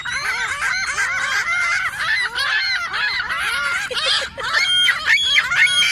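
A flock of ring-billed gulls calling all at once: many short cries rising and falling in pitch, overlapping without a break, from a hungry flock waiting to be fed. One louder, longer call comes about five seconds in.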